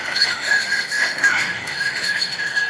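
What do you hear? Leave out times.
Rabbit-hunting hounds baying on the trail of a running swamp rabbit.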